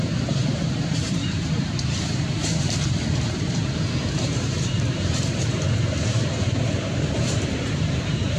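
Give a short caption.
Steady low outdoor background rumble with indistinct voices and a few faint clicks.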